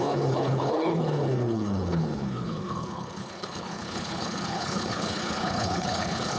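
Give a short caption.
Audi A4 1.9 TDI four-cylinder turbodiesel through a custom straight-through exhaust.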